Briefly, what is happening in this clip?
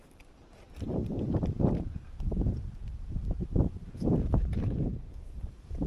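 A tree climber's close, irregular rushing sounds of effort: clothing and hands rubbing and scraping on rough maple bark.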